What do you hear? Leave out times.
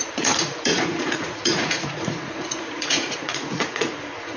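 Metal ladle clinking and scraping against a stainless steel pot while stirring crabs in a thick coconut-milk stew, in many quick irregular clinks.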